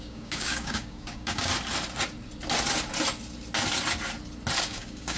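Aluminium foil crinkling and rustling in a string of short, irregular bursts, as a foil-wrapped rack of baked ribs is handled.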